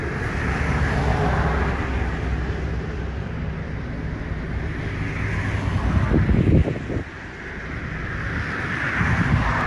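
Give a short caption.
Wind buffeting the microphone outdoors: a steady rush that swells and fades.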